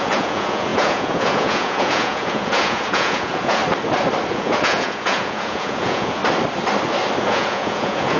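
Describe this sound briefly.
Wheels of a MEMU electric commuter train running over the track of a long rail bridge, heard from on board: a steady loud running noise with many quick, irregular clickety-clacks.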